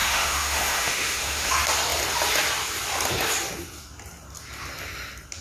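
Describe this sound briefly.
Monk parakeet bathing in a small plastic tub of water, splashing and flapping in it.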